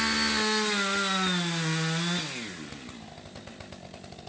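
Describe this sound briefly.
Chainsaw felling a tree. The engine putters at idle.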